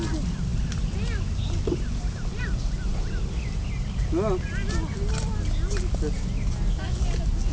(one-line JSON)
{"title": "Family picking blueberries, Hockley, Texas - Chmielewski’s Blueberry Farm: Family", "date": "2012-05-29 11:49:00", "description": "Fun at Chmielewski’s Blueberry Farm's last pick of the season. Birds, buckets, kids, cicadas and other bugs, airplane traffic, ants, people talking..\nChurch Audio CA-14 omnis on sunglasses dangling around my neck (not so smart) > Tascam DR100 MK-2", "latitude": "30.04", "longitude": "-95.79", "altitude": "62", "timezone": "America/Chicago"}